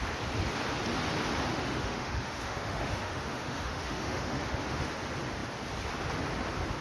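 Surf washing on the beach, with wind buffeting the microphone as a steady rushing noise and a low rumble.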